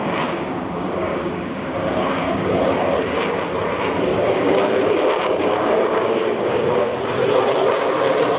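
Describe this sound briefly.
Eurofighter Typhoon's twin EJ200 jet engines at full power, a loud steady jet roar through take-off, climb-out and a banked pass overhead.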